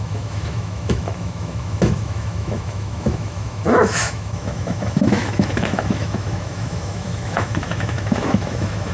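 Six-week-old Boxer puppies playing: one short puppy vocalization about three and a half seconds in, amid scattered light knocks and scuffles, over a low steady hum.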